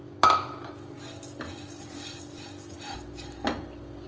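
Utensil knocking against a non-stick kadhai as whole cumin and black peppercorns are stirred while dry-roasting. One sharp knock with a short ring about half a second in, then a couple of lighter knocks, over a faint steady hum.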